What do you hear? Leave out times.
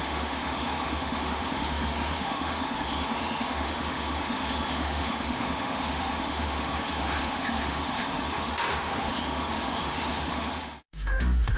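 Steady low engine-like rumble, with a few light clicks and knocks standing out above it.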